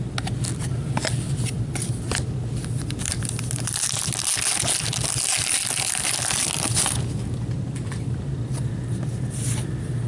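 A card pack wrapper being torn open by hand: a loud, crinkling tear lasting about three and a half seconds from around three and a half seconds in. Before it come a few sharp clicks of cards being handled.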